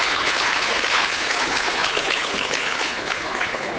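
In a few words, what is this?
applause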